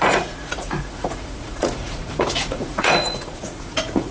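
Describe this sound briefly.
Crockery and cutlery clinking and knocking as dishes are handled, a scattered series of light clinks.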